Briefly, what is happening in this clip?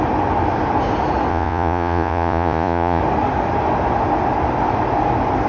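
Kawasaki Heavy Industries & Nippon Sharyo C751B metro train heard from inside the car while under way.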